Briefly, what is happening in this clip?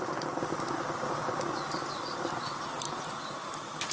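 Wood-fired rocket stove burning with a good draft: a faint, steady low rumble of air being pulled through the burning sticks in the feed tube.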